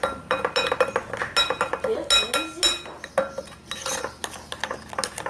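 A spoon stirring thick cake batter in a glass bowl, clinking against the sides in a quick, uneven run of strikes, each with a brief ringing tone from the glass.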